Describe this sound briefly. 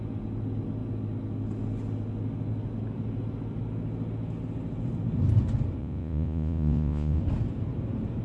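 Car engine and tyre noise heard from inside the cabin while driving, a steady low hum.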